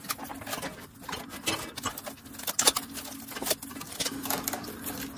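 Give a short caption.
Plastic spiral cable wrap being unwound by hand from a bundle of wires: faint, irregular clicks and rustles of plastic.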